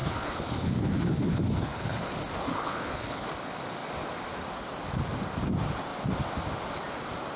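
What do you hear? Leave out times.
Wind gusting on the microphone in swells.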